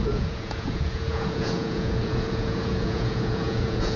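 Steady mechanical hum with a constant mid-pitched tone under it, and a couple of faint ticks in the first two seconds.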